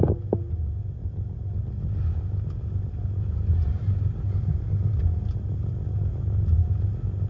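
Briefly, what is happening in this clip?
Steady low rumble of hurricane wind and rain buffeting a car, heard from inside the cabin, with the windshield wipers sweeping in a faint even repeat.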